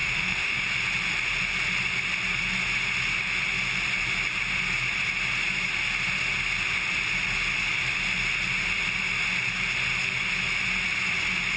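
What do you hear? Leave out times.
Cessna 182 light aircraft in cruise: its piston engine and propeller drone steadily, with a constant rush of air and no change in pitch.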